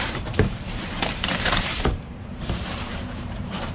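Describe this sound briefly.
Cardboard boxes being handled and unpacked: repeated knocks and scrapes of cardboard.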